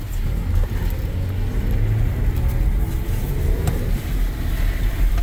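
Cabin noise of a BMW iX M60 electric SUV being driven hard on wet pavement: a steady low rumble of tyres and road, with a faint tone that rises and falls in pitch as the car speeds up and slows.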